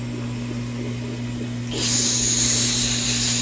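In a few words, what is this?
compressed air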